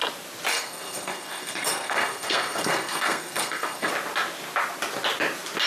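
Hands rummaging through a plastic tackle box: irregular small clicks, taps and rattles of items being picked through, the sharpest click a little after five and a half seconds in.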